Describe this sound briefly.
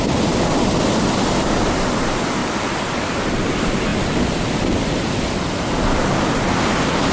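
Ocean surf.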